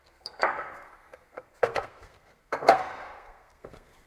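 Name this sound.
hammer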